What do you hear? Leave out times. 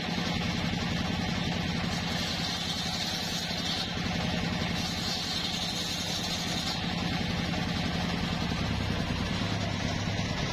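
Large table-mounted circular saw running steadily and ripping lengthwise through a trembesi (rain tree) timber beam, a higher cutting hiss coming and going over the steady motor hum as the wood is pushed through in several passes.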